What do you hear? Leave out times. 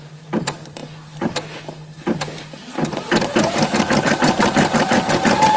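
Embroidery machine stitching.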